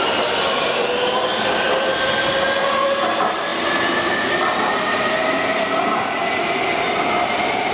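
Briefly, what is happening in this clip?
Taipei Metro Blue Line train pulling out of an underground station: its motors whine in several tones that rise slowly and steadily in pitch as it speeds up into the tunnel, over a steady rush of wheels on rail.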